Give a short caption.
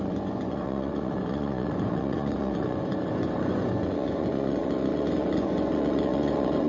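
Flymax 62cc two-stroke chainsaw engine running steadily at idle.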